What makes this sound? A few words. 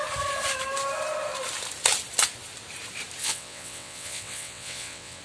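rooster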